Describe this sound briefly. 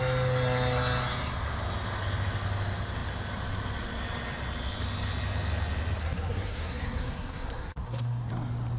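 Radio-controlled model airplane flying.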